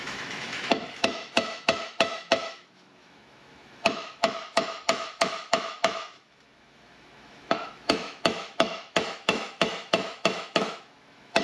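Mallet blows on a Ford MT82 manual transmission case, in quick runs of about three strikes a second, each hit ringing with a metallic note. He is hammering at a part that is meant to come off with a puller, and it does not come free.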